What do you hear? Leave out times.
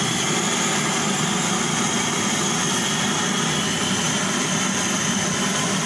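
Pressurized blow lamp burning with a loud, steady rush of flame as it singes the hair off a goat carcass.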